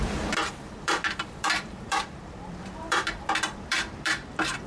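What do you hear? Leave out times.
Kitchen utensils clinking and knocking against cookware: a run of about fifteen sharp, irregular clicks.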